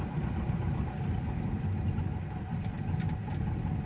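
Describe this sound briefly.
A light aircraft's engine running at low power, heard inside the cockpit during the landing rollout.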